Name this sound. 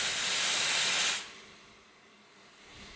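steam locomotive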